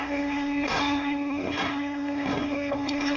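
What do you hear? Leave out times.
Several short knocks and scrapes from the long metal bore gauge rod and its measuring head being handled on the floor.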